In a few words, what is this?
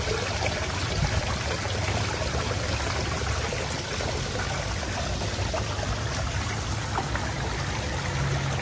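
pond fountain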